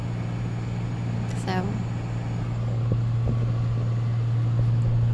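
Steady low hum of engine and road noise inside a moving vehicle's cabin, growing slightly louder over the few seconds.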